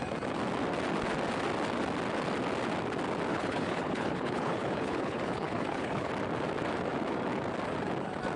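Loud, steady rush of wind and road noise from a car driving along a road, heard from inside the car.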